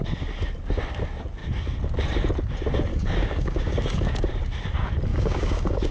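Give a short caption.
Mountain bike, a Norco Range full-suspension enduro bike, ridden fast down a dirt singletrack: knobby tyres on loose dirt and roots, with constant irregular rattling and clattering from chain and frame over the bumps, under a steady low rumble.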